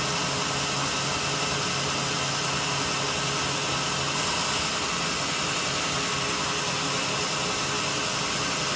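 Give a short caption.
Vertical band sawmill running steadily, its band blade ripping lengthwise through a jackfruit wood beam with a constant hiss and hum of the blade and motor.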